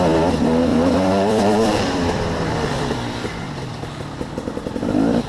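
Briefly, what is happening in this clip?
Enduro dirt bike engine, heard on board, revving up through the gears and backing off again and again for the corners of a dirt trail.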